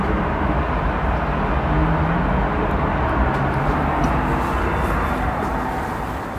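Steady, distant city traffic noise with a low rumble of wind on the microphone. It fades near the end, and a single click sounds just before the end.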